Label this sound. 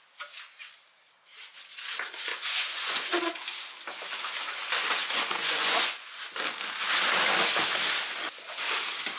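artificial turf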